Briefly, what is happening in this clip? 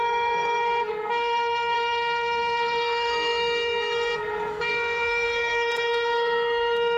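Indian Railways WDG3 diesel locomotive sounding its horn in long, repeated blasts as it approaches at speed.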